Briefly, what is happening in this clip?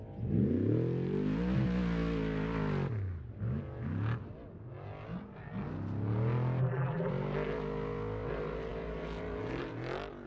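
Off-road race trucks' engines revving hard as several pass one after another, the pitch climbing and dropping again and again as they change gear.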